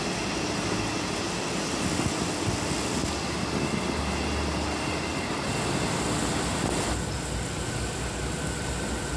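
Railway station ambience: a steady low rumble with a few light knocks, changing abruptly about seven seconds in to a duller background with a faint steady tone.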